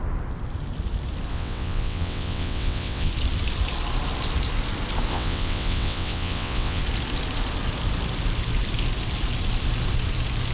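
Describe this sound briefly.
Heavy rain.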